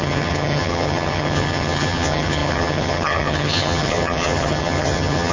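Wooden spatula stirring flour into hot melted butter and water in a stainless steel saucepan, the first mixing of a choux pastry dough: quiet soft scraping, with one sharp knock of the spatula against the pan about three seconds in and a few light ticks after it, over a steady low hum.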